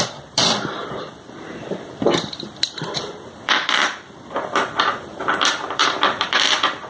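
Irregular light clicks and clacks of small hard metal and plastic computer parts being handled and set down on a wooden tabletop, with a louder knock about three and a half seconds in.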